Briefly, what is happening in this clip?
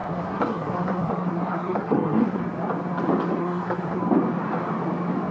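Power-tool assembly-line machinery running: a steady hum under a dense clatter of irregular clicks and knocks, with a thin high tone coming and going a few times.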